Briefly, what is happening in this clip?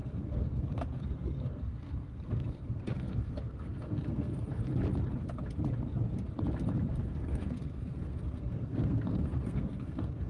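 Car driving slowly over a rough, unpaved road, heard from inside the cabin: a continuous low rumble of the engine and tyres, with a few knocks and jolts from bumps.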